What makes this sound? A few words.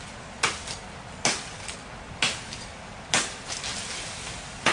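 wood chopping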